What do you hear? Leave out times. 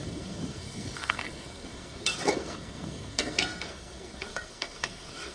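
Cassava pieces sizzling in hot oil in a steel wok, with a metal spatula scraping and knocking against the pan about a dozen times at irregular intervals as the pieces are stirred and lifted out.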